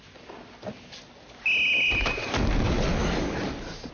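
A whistle gives one short steady blast about one and a half seconds in. As it ends, a wrestler is slammed onto the mat with a heavy, low thud that rumbles and fades over about a second.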